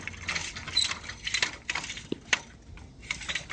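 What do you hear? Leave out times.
Irregular metallic clicks, clinks and rattles of a Thule Omnistore awning's aluminium support legs being released and slid out.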